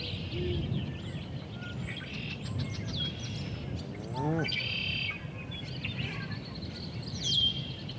Nebraska, USA - Countryside in Nebraska, at the end of the day...
Birds singing, cows and bulls in a field in background. Recorded around a pound in the countryside of Nebraska (USA), at the end of the day. Sound recorded by a MS setup Schoeps CCM41+CCM8 Sound Devices 788T recorder with CL8 MS is encoded in STEREO Left-Right recorded in may 2013 in Nebraska, USA.